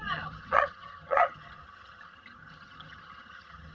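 A dog yelping, three short high yelps over a low rumble in the first second and a half. After that only faint background remains.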